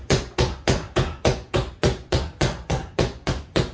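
Fists striking a Quiet Punch doorway-mounted punching pad in a rapid, even run of jabs and crosses, about four hits a second, each a sharp knock.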